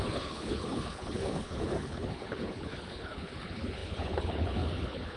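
Continuous rumble of many New Year's Eve fireworks going off at a distance, with small pops merging into a steady roar and wind buffeting the microphone.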